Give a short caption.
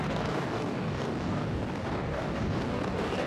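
Freefall wind rushing over the camera's microphone during a tandem skydive.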